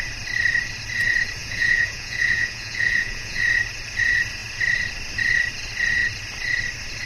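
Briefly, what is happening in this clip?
Crickets chirping at night.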